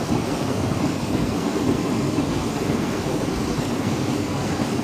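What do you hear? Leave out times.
Sheet-fed offset printing press running, a fast, steady rhythmic clatter from its sheet feeder and rollers.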